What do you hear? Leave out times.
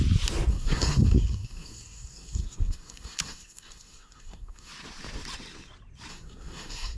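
Noises of fishing from a kayak: water against the hull, scattered knocks and rattles from gear and movement on board, and bursts of low rumble.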